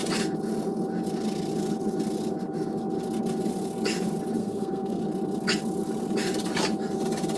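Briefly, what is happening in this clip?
A steady low hum with a thin constant tone, over which a few light clicks and two brief rustling scrubs stand out, from a gloved hand wiping the base of a porcelain toilet with a cleaning cloth.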